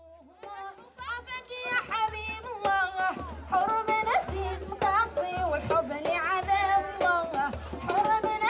Jens en zijn vrouw tijdens Buurtfeest De verademing
Segbroek, The Netherlands, 12 May 2012